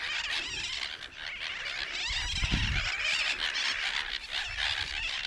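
A large colony of nesting seabirds disturbed from their nests, hundreds calling at once in a dense, unbroken chorus of high, harsh cries. A low rumble about two and a half seconds in.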